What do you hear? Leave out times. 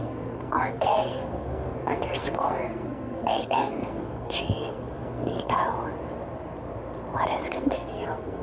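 A person whispering, in short broken phrases.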